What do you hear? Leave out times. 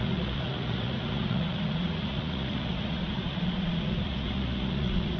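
Steady low mechanical hum with a constant high hiss, the running machinery of a vehicle inspection bay.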